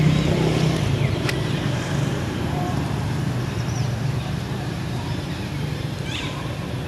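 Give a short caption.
Young long-tailed macaques giving a few faint, short high squeaks over a low, steady hum that slowly fades.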